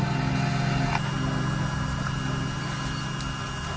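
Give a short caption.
Electric motor of a small RC boat running steadily, slowly getting quieter.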